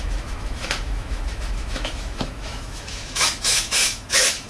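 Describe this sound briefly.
A rag rubbing and wiping grime off a motorcycle's rear wheel hub, cleaned with aerosol brake cleaner.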